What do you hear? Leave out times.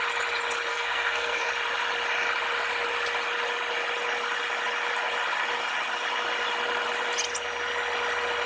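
Steady cabin noise of a jet airliner in its climb after takeoff: an even rush of engine and airflow noise with a steady droning tone underneath.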